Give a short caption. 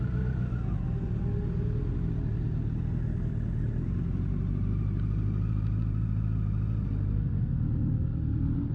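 Honda CBR1000's inline-four engine running while the motorcycle is ridden, its revs rising and falling several times.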